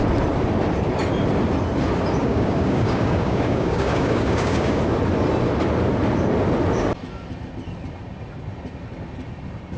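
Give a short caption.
A passenger train's wheels running over a steel truss railway bridge, heard at an open coach door: a loud, steady rumble with occasional sharp clacks.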